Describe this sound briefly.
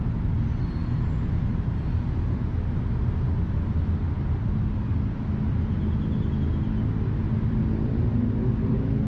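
Steady low rumble of distant city road traffic.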